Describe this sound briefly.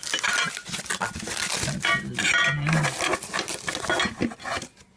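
Sheet-metal equipment enclosure being handled and unwrapped from paper packing.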